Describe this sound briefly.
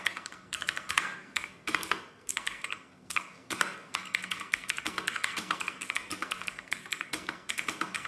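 Typing on a Redgear MK881 Invador mechanical keyboard with clicky blue switches: fast runs of sharp key clicks.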